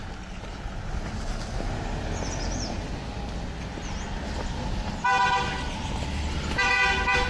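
Vehicle horn honking: one short blast about five seconds in, then a quick run of several honks near the end, over a steady low street background.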